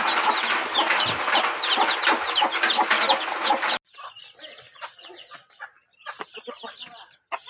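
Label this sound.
chickens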